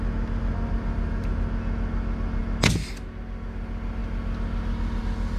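Pneumatic coil nailer firing once into OSB roof sheathing about halfway through: a single sharp shot. A steady droning hum runs underneath.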